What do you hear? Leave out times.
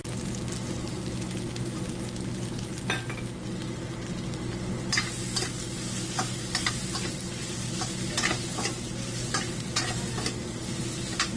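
Shrimp and vegetables sizzling in a carbon-steel wok on a gas burner while a metal wok spatula stirs and scrapes.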